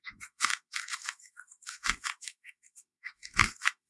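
Guinea pig biting and chewing kernels off an ear of corn on the cob: a run of irregular crisp crunches, the loudest a little after three and a half seconds in.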